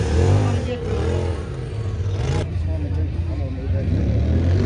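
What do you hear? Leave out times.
A UTV engine revving hard and unevenly, rising and falling again and again as the side-by-side climbs a rock slope, with occasional clatter and knocks. Spectators talk and shout over it.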